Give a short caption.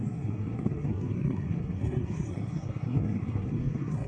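Motor scooter running at a steady riding speed, a continuous low rumble of engine and wind buffeting the microphone.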